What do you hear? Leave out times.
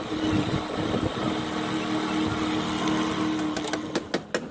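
Concrete-pouring machinery on a building site: a steady engine hum.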